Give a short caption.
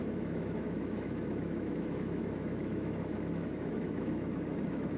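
Bobcat 773 skid-steer loader's diesel engine running steadily as the loader is driven, its engine note shifting a little with speed.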